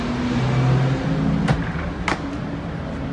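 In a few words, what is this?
background noise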